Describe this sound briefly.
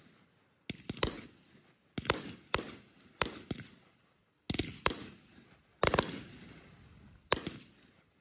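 Fireworks.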